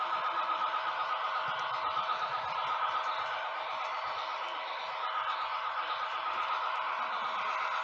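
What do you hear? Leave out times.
HO-scale model diesel locomotive running along the track with tank cars in tow: a steady mid-pitched mechanical hum with a fast, fine ripple.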